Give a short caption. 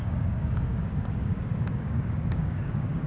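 Low, steady rumble of a Cessna Citation CJ2+ business jet's two rear-mounted Williams FJ44 turbofans as the jet climbs away after takeoff.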